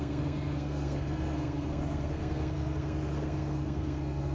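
Kato NK-200H truck crane's diesel engine running steadily, loud and close from the operator's cab.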